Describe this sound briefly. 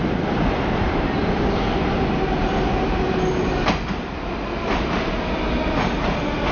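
Moscow metro train pulling into the station.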